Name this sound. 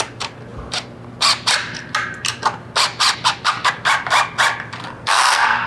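hand tools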